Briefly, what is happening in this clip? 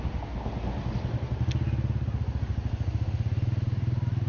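A motorcycle engine passing close by.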